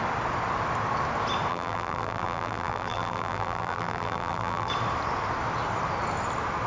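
Steady outdoor background rush with a low rumble, over which a bird gives short high chirps every second or two.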